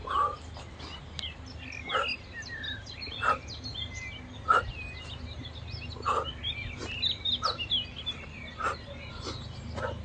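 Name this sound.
breathing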